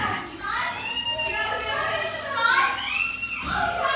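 Indistinct voices talking, with children's voices among them; no clear words can be made out.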